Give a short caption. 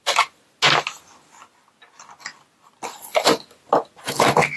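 A few scattered clicks and taps of plastic packaging being handled.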